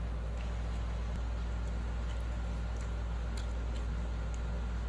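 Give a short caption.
Steady low hum of a room machine, unchanging throughout, with a few faint ticks of a fork against a foil pan.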